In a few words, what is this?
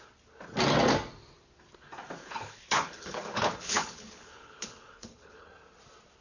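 armored cable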